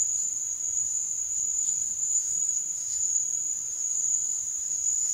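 Crickets trilling: one continuous high-pitched drone that holds steady without a break.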